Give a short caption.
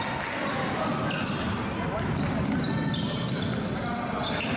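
Basketball game sound in a large gym: a basketball bouncing on the hardwood court amid echoing voices of players and crowd.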